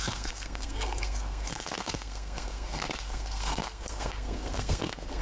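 Freezer frost being bitten and chewed: a series of sharp, crisp crunches at irregular intervals.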